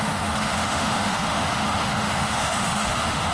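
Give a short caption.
Case IH 9230 Axial-Flow combine harvester combining peas, its engine and threshing machinery running steadily.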